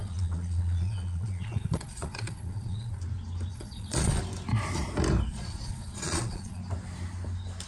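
Tongue-and-groove pliers wrenching at the bonnet of an old stop-and-waste valve: a few sharp metal clicks and knocks, the loudest about four and five seconds in. A low steady hum sits under it.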